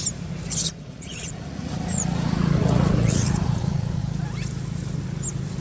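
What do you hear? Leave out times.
Baby macaque giving short, high-pitched squeals again and again, distress cries as its mother refuses it milk.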